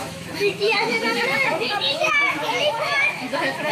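Many women's and children's voices talking and calling over one another.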